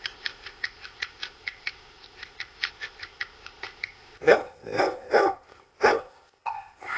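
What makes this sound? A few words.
guinea pig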